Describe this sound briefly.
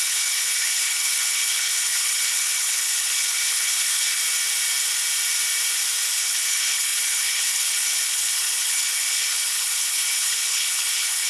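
Electric grinder's abrasive wheel grinding the steel wheel of a roller mill to true it: a steady high whine over a grinding hiss.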